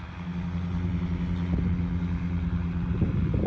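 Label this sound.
boat engine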